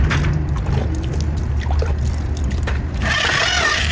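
Electric drill with a paddle mixer churning wet pointing mortar in a plastic bucket: a steady low motor hum with wet slopping and scraping, getting louder about three seconds in.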